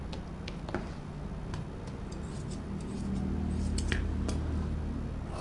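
Large steel tailor's shears snipping cloth on a table: a scattered series of short, sharp blade clicks, over a steady low hum.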